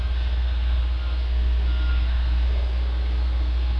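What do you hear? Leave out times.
A steady low hum runs unchanged throughout, with faint thin tones above it.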